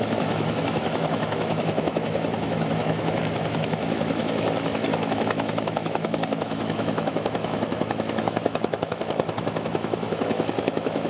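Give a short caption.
Helicopter hovering low over the lake to draw water, its rotor and engine running loud and steady.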